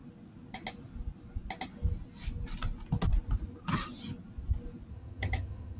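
Sharp computer clicks as menus in a program are clicked through. There are three crisp double clicks, about a half, one and a half and five seconds in, with softer taps and knocks between them.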